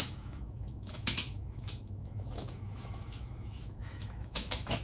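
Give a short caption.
Ratchet strap buckle being cranked by hand, giving sharp clicks in short irregular runs as the strap squeezes a motorcycle tire tight onto its rim.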